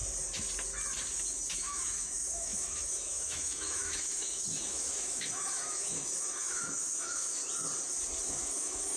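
Steady high-pitched chorus of crickets, with a few faint bird calls and occasional sharp clicks.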